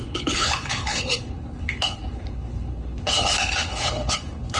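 A metal whisk and a tin can clink and scrape against a ceramic mixing bowl in several short bursts as thick cream of chicken soup is worked out of the can.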